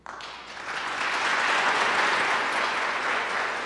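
An audience applauding. The clapping starts suddenly just after the beginning, swells over the first second, then holds steady.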